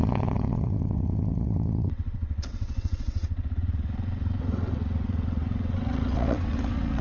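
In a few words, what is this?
ATV engine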